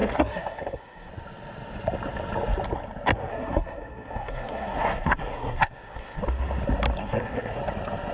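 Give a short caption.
A boat's engine running steadily, with water noise.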